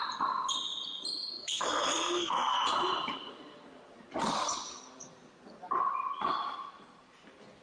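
Frontenis rally: about six sharp cracks of the rubber ball off the racquets and the fronton wall, spaced a second or two apart, each ringing in the court, with short high squeaks between them. The play stops near the end.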